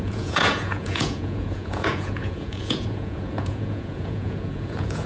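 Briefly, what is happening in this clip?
Tarot cards being shuffled by hand: a continual run of soft card flicks and slides, with a few sharper snaps of cards scattered through. Clarifier cards are drawn and laid face down on the table.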